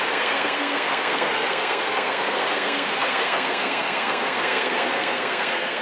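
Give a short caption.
A double-headed steam train, NSW C32 class 3237 and D59 class 5917, approaches and runs through a station at speed.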